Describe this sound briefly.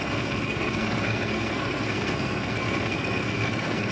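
An engine running steadily with a constant, unchanging drone: the sand barge's unloading machinery at work.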